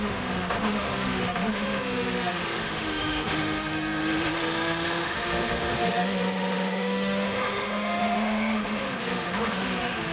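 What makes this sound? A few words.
race car engine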